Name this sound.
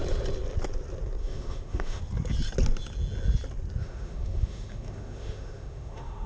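bicycle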